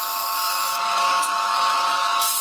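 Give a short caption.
Metal-turning lathe running with a steady whine, a cutting tool boring out the centre hole of a spinning glued bamboo-parquet disc.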